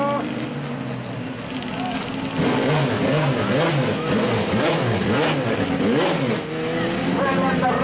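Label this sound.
race car engine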